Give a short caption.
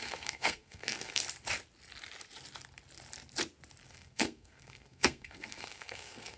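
Hands squishing and kneading glossy slime mixed with foam beads, sprinkles and glitter: irregular crackling and clicking that comes in uneven bursts.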